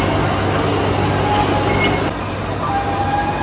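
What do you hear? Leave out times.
Large engine lathe running with a steady mechanical hum, turning a heavy steel roller, with short metallic squeals scattered throughout.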